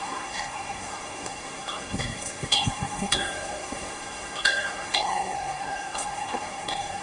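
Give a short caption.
Wind chime struck irregularly, a dozen or so scattered strikes with their tones ringing on between them.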